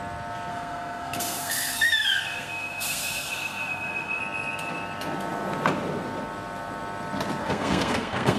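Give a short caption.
East Coast InterCity 225 electric train pulling slowly out of the platform: a steady electric whine of several tones.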